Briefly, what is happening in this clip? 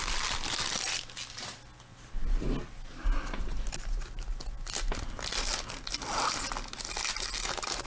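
A foil NBA Hoops trading card pack torn open and its wrapper crinkled by hand, in a run of irregular crackles and rips.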